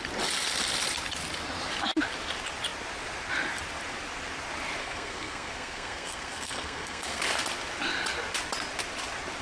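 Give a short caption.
Machete cutting the rind off a pineapple.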